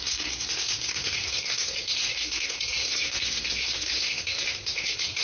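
Mustard seeds and dried red chillies spluttering in hot oil in a kadai: a dense, steady crackle of tiny pops, the tempering stage of the dish.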